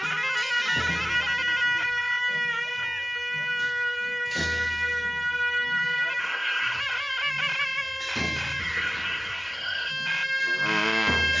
8J6V5HMH+8C - Leh - Ladak - Inde
Leh - Ladak - Inde
Procession sur les hauteurs de la ville
Fostex FR2 + AudioTechnica AT825
Ladakh, India, 20 May, ~10:00